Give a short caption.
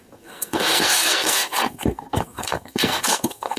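Cardboard shipping box being opened by hand: its seal sticker tearing and the flap pulled open. A couple of sharp clicks.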